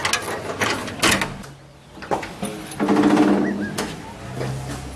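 Keys clicking and rattling in a metal gate's lock, then the gate swinging open with a steady, rattling creak from its hinge in the second half.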